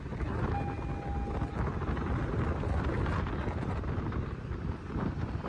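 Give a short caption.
Passenger ferry under way on open sea: wind buffets the microphone over the boat's steady engine and water noise.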